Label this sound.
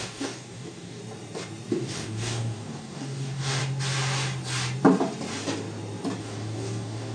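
household objects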